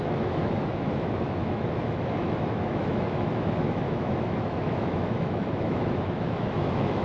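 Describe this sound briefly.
Scania P410 car-carrier truck driving at a steady speed: a continuous, even rush of tyre, wind and engine noise heard from inside the cab.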